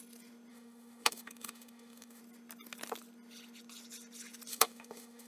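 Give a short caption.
Cardstock being handled on a work table: a few faint, sharp clicks and taps of paper and card, over a steady faint hum.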